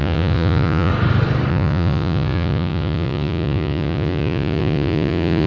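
Road traffic: motor vehicle engines running steadily as vehicles, motorcycles among them, pass along the road.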